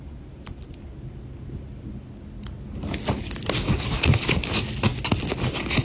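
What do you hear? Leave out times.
A sheet of star nail stickers crinkling and crackling as it is flexed and handled in gloved fingers.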